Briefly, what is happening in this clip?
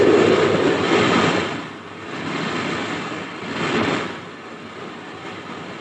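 Steam locomotive noise on the footplate.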